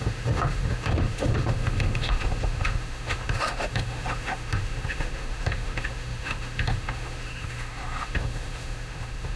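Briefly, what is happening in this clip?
Irregular small metallic clicks and knocks as a greased armature shaft is worked down into a VW Beetle wiper motor housing and the brushes are coaxed back into place.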